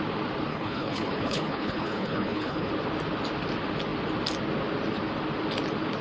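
Close-miked eating by hand: chewing and small wet clicks as rice and chicken curry are torn and mixed with the fingers, over a steady background hiss with a faint hum.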